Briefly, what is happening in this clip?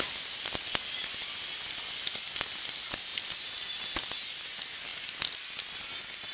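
Disposable chip brush spreading epoxy resin over plywood and into the frame joints: faint scratchy brushing with many small ticks.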